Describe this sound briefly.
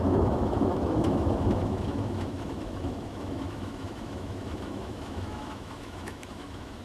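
Thunder over steady rain.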